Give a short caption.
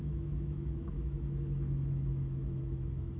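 Cabin noise of a Boeing 737-800 taxiing after landing: a steady low rumble of its CFM56-7B jet engines and rolling wheels, with shifting low hums.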